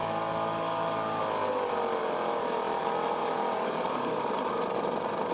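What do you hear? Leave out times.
British Seagull two-stroke outboard motor running in a bin of water.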